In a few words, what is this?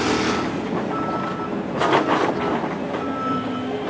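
alarm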